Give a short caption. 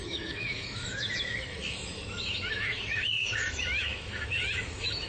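Several small songbirds chirping and singing.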